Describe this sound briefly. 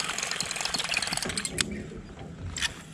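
Baitcasting reel cranked to retrieve line.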